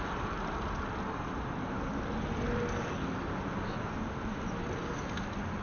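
Steady hum of city road traffic, with engine rumble and no single vehicle standing out.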